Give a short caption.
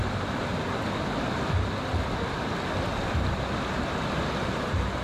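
Riding noise from a Benelli TRK 502X motorcycle on the move: a steady, loud rush of wind and road noise with uneven low buffeting.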